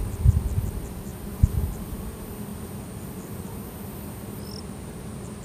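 Steady, high-pitched chorus of insects, crickets or similar, over a field of flowers, with a few short ticks in the first second. A few low thumps come in the first two seconds, and there is one brief chirp near the end.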